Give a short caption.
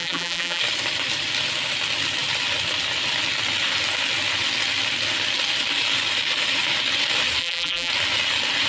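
Water spinach (kangkung) stir-frying in hot oil.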